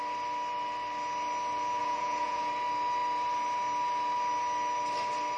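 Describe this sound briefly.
Steady electrical whine of several held tones over a rough background noise, typical of an intermediate-frequency induction melting furnace running while molten metal is poured.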